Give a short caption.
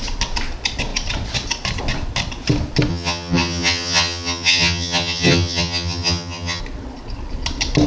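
The metal tip of a hand tool scraping and picking at a 3D printer's glass print bed: a rapid run of small clicks and scratches.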